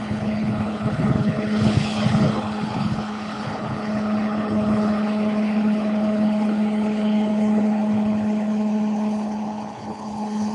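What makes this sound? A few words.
lawn mower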